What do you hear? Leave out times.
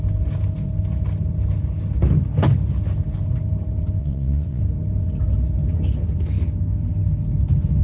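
Passenger train running at speed, heard from inside the carriage: a steady low rumble of wheels on rails with a faint steady hum.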